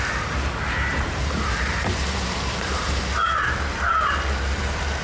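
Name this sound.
bird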